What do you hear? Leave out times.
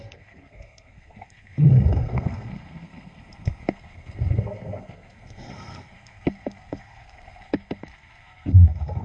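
Scuba diver breathing underwater through a regulator.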